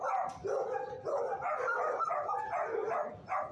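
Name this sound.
dogs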